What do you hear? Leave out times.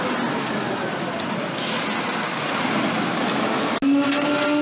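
Pak-Mor rear-loader recycling truck running its hydraulics.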